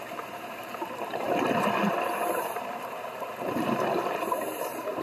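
Underwater rushing and gurgling of a scuba diver's exhaled bubbles, swelling twice, about a second in and again about three and a half seconds in, as the diver breathes through a regulator.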